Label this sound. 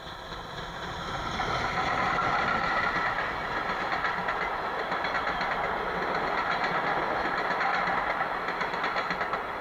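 steam train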